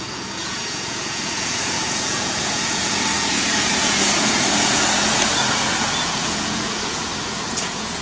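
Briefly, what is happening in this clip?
A motorbike passing on the road.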